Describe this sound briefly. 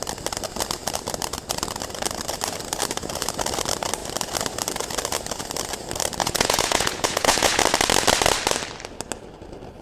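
Ground fountain firework crackling.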